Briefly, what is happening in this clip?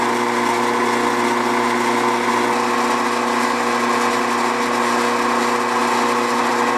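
Small benchtop metal lathe running steadily with a motor whine and hum while it drills and turns aluminium bar stock.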